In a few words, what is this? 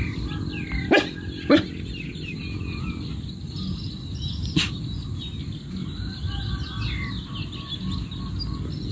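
dog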